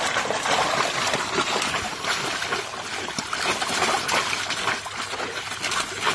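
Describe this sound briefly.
German Shepherd splashing in a plastic kiddie pool, pawing and snapping at the water in a quick run of splashes, with a garden hose running into the pool.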